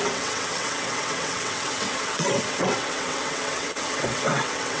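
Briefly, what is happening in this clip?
Armadillo meat sizzling in a crowded pan, a steady hiss. Over it come clinks and clatters of a stainless steel bowl being handled at the sink.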